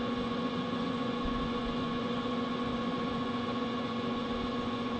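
Metal lathe running steadily, a hum of several steady tones. Near the end a tone falls in pitch.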